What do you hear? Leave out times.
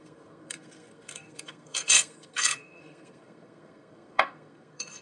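Metal-on-metal clinks and taps from tools and parts against a Ford Model T planetary transmission's drums and gears: scattered sharp knocks that ring briefly.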